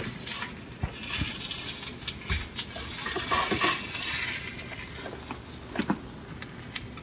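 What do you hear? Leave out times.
Oil sizzling in a frying pan of pink salmon fillets, with scattered scrapes and taps of a spatula as the fillets are lifted out.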